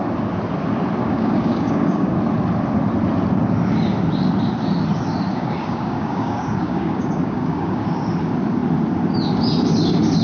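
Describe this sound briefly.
Outdoor ambience.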